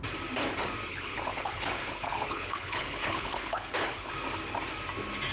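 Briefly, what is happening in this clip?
Wire whisk beating an egg mixture in a glass bowl, its wires clicking and clinking irregularly against the glass.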